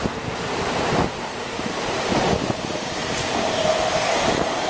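JR East E231 series electric train departing and rolling past at close range: a continuous rushing rumble with quick wheel clacks over the rail joints, and a steady hum that comes in a little over halfway through.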